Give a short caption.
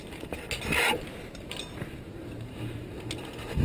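Metal rappelling hardware and rope being handled: a sharp click.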